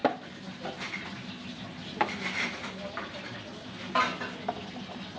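Scattered light clicks and clinks of small hard objects being handled, irregularly spaced, over a faint low steady hum.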